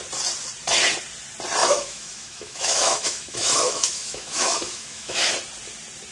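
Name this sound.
spoon stirring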